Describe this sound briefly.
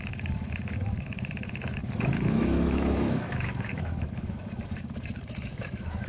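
Motorcycle riding along a road, its engine running under steady traffic and road noise.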